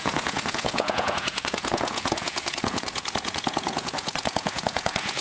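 Several paintball markers firing rapidly at once, a fast, unbroken rattle of many shots a second from overlapping players.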